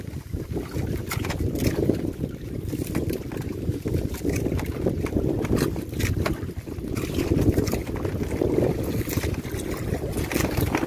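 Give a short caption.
Wind and choppy sea around a small outrigger fishing boat, with heavy wind buffeting on the microphone and scattered small knocks.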